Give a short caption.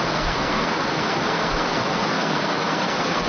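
Shallow mountain creek running over rocks: a steady rush of flowing water, with a few faint brief sounds standing out now and then.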